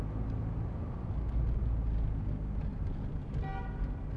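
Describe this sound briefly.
Steady low rumble of city traffic heard from inside a moving car.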